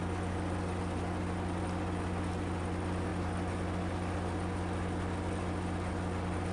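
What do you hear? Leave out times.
MARC MP36 diesel locomotive standing at the platform with its engine running at a steady, loud drone.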